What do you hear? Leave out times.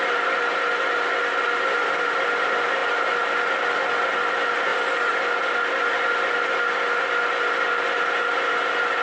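Knuth Turnado engine lathe running steadily under power, its geared headstock giving a steady whine over mechanical noise, while a tailstock-held drill bores into the turning workpiece.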